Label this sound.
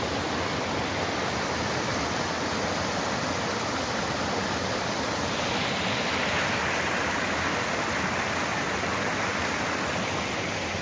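stream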